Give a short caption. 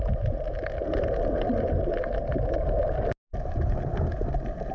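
Water heard underwater through the camera's housing: a muffled, dull rushing and gurgling as the diver swims, with faint crackling.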